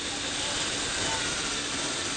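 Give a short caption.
Lego Technic electric motor and gear train running steadily as the turntable rotates the model car, a constant hum under an even hiss.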